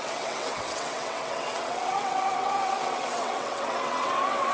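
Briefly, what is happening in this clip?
Worx Landroid M WR141E robotic lawn mower running across the grass.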